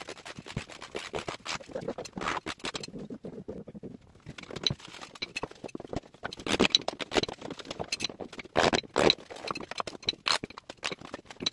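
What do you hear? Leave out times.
Hammer striking a chisel behind old wooden skirting boards, with the cracking and scraping of the boards being prised off the wall, in irregular bursts of knocks. Between the bursts come several stretches of steady hiss.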